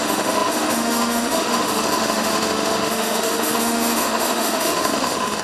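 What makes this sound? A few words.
e-bike hub motor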